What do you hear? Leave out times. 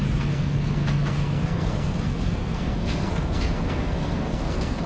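Jet bridge ambience: a steady low mechanical hum and rumble, with scattered knocks and clicks as passengers walk through the aerobridge.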